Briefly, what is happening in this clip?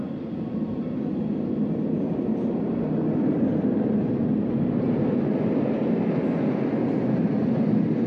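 Flight Deck, a B&M inverted roller coaster, with its train running the course on a test run.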